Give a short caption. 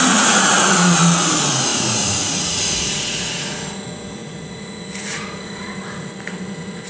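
Trim router spindle of a homemade CNC machine running at full speed with a steady high whine.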